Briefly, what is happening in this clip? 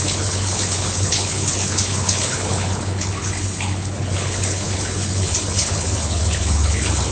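Shower running steadily, its spray splashing onto soaked clothes and the shower floor with scattered small patters and drips. A steady low hum sits underneath.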